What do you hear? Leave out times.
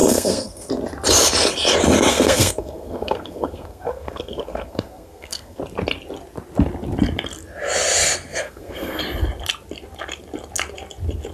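Close-miked chewing and biting of butter chicken and naan, with many small wet mouth clicks.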